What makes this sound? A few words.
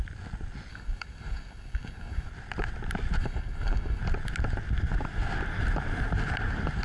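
skiing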